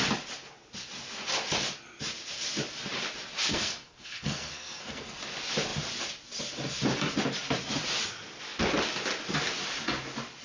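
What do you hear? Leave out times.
Cardboard box scraping and rubbing as a snug-fitting outer box is worked off an inner box by hand, with irregular knocks and bumps.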